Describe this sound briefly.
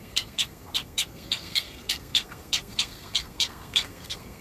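Great egret chicks calling at the nest.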